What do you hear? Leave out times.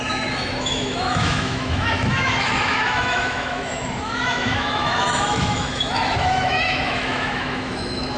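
Volleyball being played in an echoing gymnasium: players and spectators shout and cheer while the ball is struck and thuds on the floor again and again. A steady low hum runs underneath.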